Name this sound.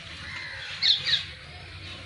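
bird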